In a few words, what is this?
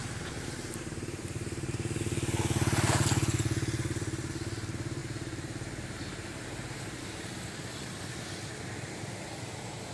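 motorcycle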